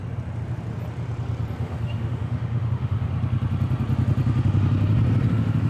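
Classic car engines idling as the cars roll past at walking pace, a steady low rumble. It grows louder over the first few seconds as a hot-rod roadster pulls up close.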